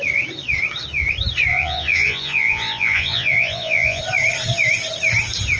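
A continuous high whistle sliding up and down in pitch about twice a second, over a faint low rumble.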